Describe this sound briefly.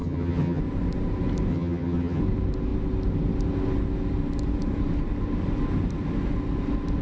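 Truck engine running steadily at cruising speed with tyre and road noise, heard from inside the cab, with a few faint clicks along the way.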